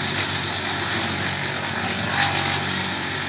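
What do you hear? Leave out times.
Hasatsan DP 700 tractor-driven wood chipper shredding tree branches, over the steady running of the tractor engine.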